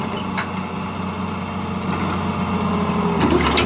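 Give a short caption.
Hydraulic excavator's diesel engine running steadily.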